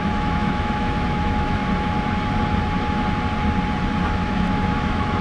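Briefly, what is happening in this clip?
Laminar flow hood blower running with a steady whoosh and a faint steady whine.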